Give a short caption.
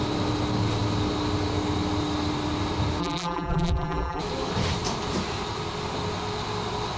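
Tram running along its line, heard on board.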